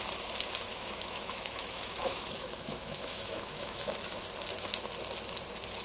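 Okonomiyaki batter sizzling in hot oil in an electric wok, a steady hiss with small scattered crackles. A slotted spatula pushes and scrapes softly at the edges of the pancake to round it.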